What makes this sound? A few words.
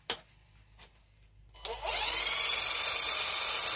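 impact wrench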